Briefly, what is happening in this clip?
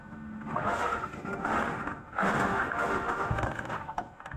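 Water splashing and sloshing in irregular bursts beside a small outrigger boat as a hooked skipjack thrashes at the surface while being hauled in on a handline, over a steady low rumble.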